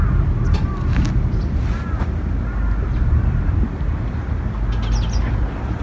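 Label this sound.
bird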